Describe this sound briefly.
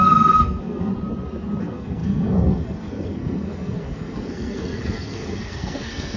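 Small narrow-gauge steam locomotive Palmerston, an 1860s George England 0-4-0 saddle tank, running in with a low rumble.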